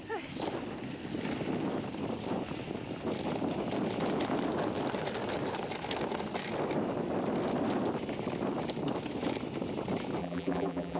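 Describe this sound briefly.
Riding noise of a mountain bike going fast down a dirt trail, heard from a chest-mounted action camera: steady wind rush over the microphone, tyre roar on the dirt, and frequent knocks and rattles from the bike over the rough ground.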